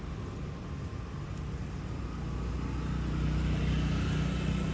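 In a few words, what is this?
traffic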